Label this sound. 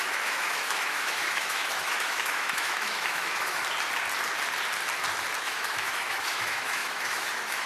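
applause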